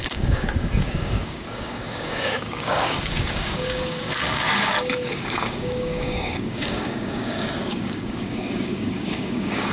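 Handling noise from a fishing rod and spinning reel: a sharp click and a run of knocks in the first second or so, then a hiss lasting about two seconds, over a low steady background.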